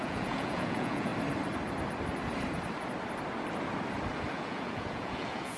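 Wind rumbling on the microphone over the wash of surf. Near the end it switches to a brighter, steadier hiss of surf.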